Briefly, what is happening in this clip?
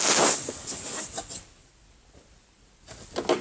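A couple of light plastic clicks from toy figures being handled.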